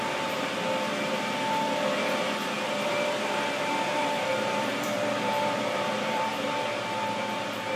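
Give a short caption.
Running chillers: a loud, steady machine drone with several held tones over a dense hum.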